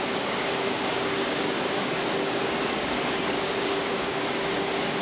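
Automatic French fries production line running: a steady rushing noise of machinery and air with a constant hum, no change throughout.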